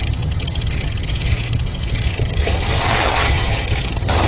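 Spinning reel being cranked while playing a large carp, a fast, fine ticking from the reel's gears, with a short rushing noise about three seconds in over a steady low rumble.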